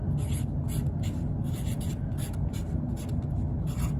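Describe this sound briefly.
A Sharpie felt-tip marker writing on a paper index card: a faint run of short, scratchy pen strokes as a word is written out.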